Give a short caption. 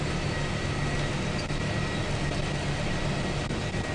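Tractor engine running steadily under load while pulling a harrow, a continuous low drone heard from inside the cab.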